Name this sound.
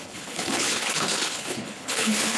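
bubble wrap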